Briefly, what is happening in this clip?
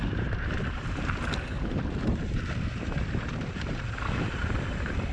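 Wind buffeting the microphone over the rumble and rattle of a Canfield Brothers EPO hardtail mountain bike riding a rough dirt trail, with scattered sharp knocks as it hits bumps.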